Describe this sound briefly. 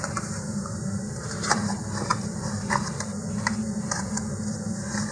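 Scissors snipping through thin printed cardboard: a run of short, irregular clicks and crunches as the blades close in small cuts along a line.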